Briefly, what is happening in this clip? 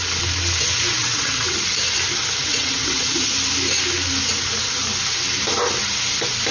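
Raw pork chunks sizzling in a large aluminium wok.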